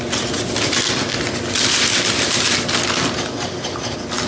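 Paper towel crinkling and rustling in the hands as a paintbrush is wiped clean of excess paint: soft scratchy noises, loudest about two seconds in.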